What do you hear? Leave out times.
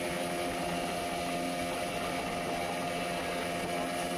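Speedboat outboard motor running at a steady speed, a continuous drone, over the rush of water and wind along the hull.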